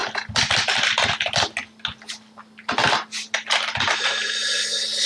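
Typing on a computer keyboard: a quick run of keystrokes for about two seconds, a pause, then a few more keystrokes. A soft steady hiss fills the last second and a half.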